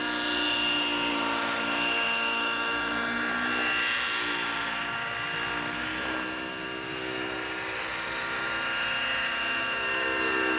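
Freya 90 radio-controlled model helicopter in aerobatic flight, its engine and rotors running with a note that keeps rising and falling in pitch as it manoeuvres. It is loudest near the end, where the pitch climbs and then drops.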